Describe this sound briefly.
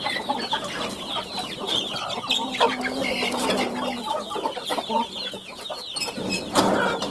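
A flock of hens and young chickens calling together: a dense chorus of high peeping and clucking.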